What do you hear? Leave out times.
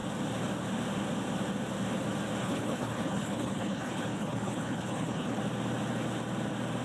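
An airplane's engine and propeller running steadily at approach power, a constant drone heard from inside the cabin.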